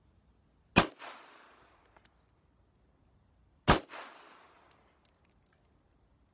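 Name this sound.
pistol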